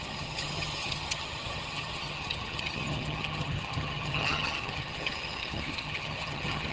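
Underwater ambience picked up by a dive camera: a steady hiss with scattered faint clicks. A short low knock comes about three and a half seconds in, followed by a brief rush.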